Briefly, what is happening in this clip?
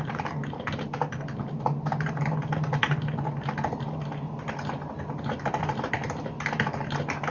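Steady, fast typing on a Niz Plum Micro84 electro-capacitive keyboard with SA-profile keycaps and an OEM-profile spacebar: a dense stream of keystroke clacks.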